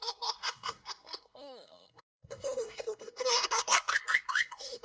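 A baby laughing in quick, high-pitched repeated bursts, breaking off briefly about two seconds in, then laughing again with rising squeals.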